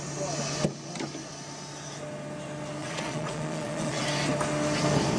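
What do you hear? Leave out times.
Injection moulding machine running a PVC elbow pipe-fitting mould.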